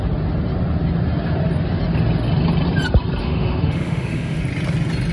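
Motorcycle cargo rickshaw's engine running close by amid street traffic, a steady low rumble, with one sharp knock about two and a half seconds in.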